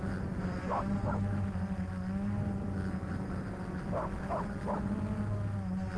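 Quadcopter motors and propellers humming steadily, their pitch drifting up and down as the craft hovers and moves. A dog barks about six times, in short bursts, loosely paired, over the drone noise.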